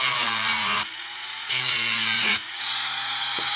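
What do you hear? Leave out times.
Dremel rotary tool grinding the cut end of a metal screw to round off the sharp edge.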